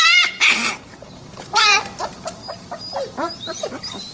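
Husky puppy yowling: two loud calls with a wavering pitch in the first second and another near two seconds in, then fainter short yips and whines.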